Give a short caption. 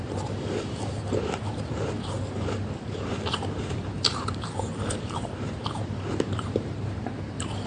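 Flaky freezer frost being bitten and chewed, crisp crunching close to the microphone.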